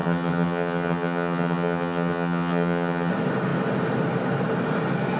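Steady machine hum with a few held tones from the WaveLight laser equipment, the excimer laser warming up.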